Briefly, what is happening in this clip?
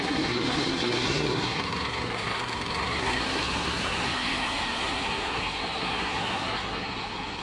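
Scania CN270UB city bus's Scania DC9 diesel engine (270 hp) running at a stop.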